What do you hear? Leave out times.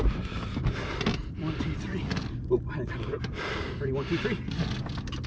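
A man breathing hard in short, rapid gasps, straining to hold down a large alligator.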